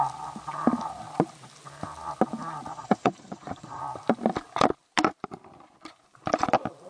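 Sharp, irregular knocks and clicks picked up through an underwater camera housing with bait attached, as fish bump and bite at the bait, bunching into quick runs in the middle and near the end. A low steady hum underlies them and stops about one and a half seconds in.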